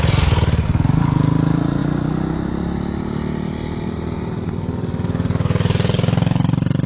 Soundscapes > Other
Supermoto Polish Championship - May 2025 - vol.7 - Racing Circuit "Slomczyn"
Recorded on TASCAM - DR-05X; Field recording on the Slomczyn racetrack near Warsaw, PL; Supermoto Championship. I got closed for this recording, near the racetrack entrance to take the sound in, you can hear it moving right to left.
moto, engine, warszawa, tor, supermoto, motocross, smolczyn, motor, motorbike, racetrack, race, motorcycle